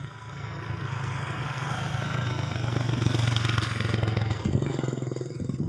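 A motor vehicle passing on the road, its engine hum and road noise growing louder for about three and a half seconds, then dropping away about five seconds in.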